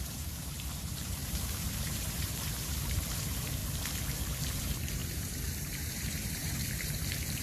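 Garden fountain jet spraying and its water falling back into the pond, a steady rain-like patter of splashing droplets over a low rumble.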